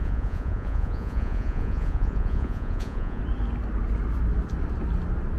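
Outdoor park ambience while walking: a steady low rumble, with a few faint bird chirps.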